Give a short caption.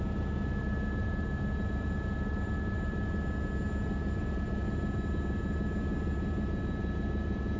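Helicopter cabin noise in flight.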